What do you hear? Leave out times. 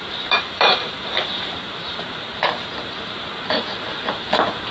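Steel gearbox parts being handled and fitted together.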